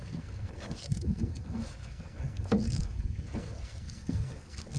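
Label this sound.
canoe paddling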